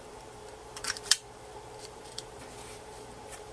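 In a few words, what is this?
phone parts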